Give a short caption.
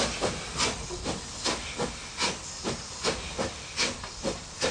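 Narrow-gauge steam locomotive working.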